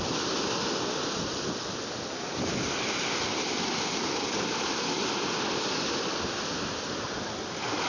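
Small ocean waves breaking and washing up the beach: a steady rush of surf that swells about three seconds in and again near the end.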